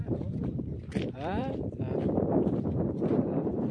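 Wind buffeting a phone's microphone, a loud, steady rumbling noise, with a short rising call from a voice about one and a half seconds in.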